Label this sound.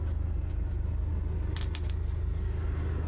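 machine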